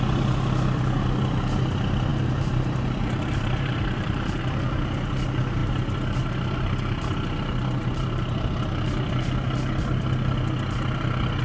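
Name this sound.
ship horn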